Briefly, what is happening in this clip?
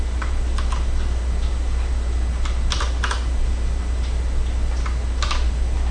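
Computer keyboard keys pressed a handful of times in scattered single clicks, as keyboard shortcuts are entered, over a steady low hum.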